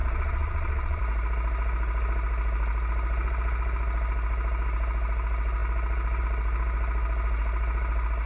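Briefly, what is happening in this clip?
ATV engine running at a steady, unchanging pitch, with a strong constant low rumble underneath.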